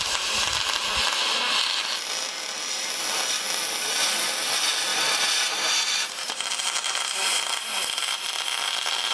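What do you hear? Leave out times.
Spool-gun MIG welding on aluminum tubing.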